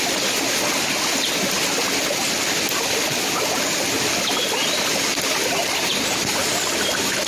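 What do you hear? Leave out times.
Shallow rocky stream running steadily.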